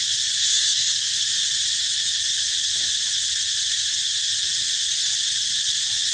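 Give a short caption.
Steady, loud, high-pitched insect chorus droning without a break.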